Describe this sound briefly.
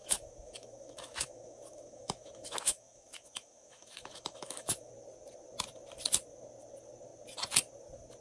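Irregular sharp clicks and taps from a plastic mould tray being handled as coloured slime shapes are pressed out of it into a glass dish, over a steady faint background hum.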